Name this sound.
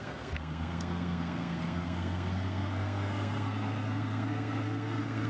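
tractor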